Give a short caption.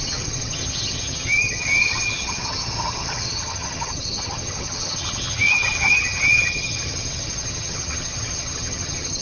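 Woodland ambience: a steady high insect trill.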